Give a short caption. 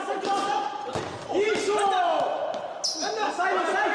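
Futsal game in an echoing indoor sports hall: the ball is kicked and thuds on the court a few times, sharp and sudden, while players shout to each other across the court.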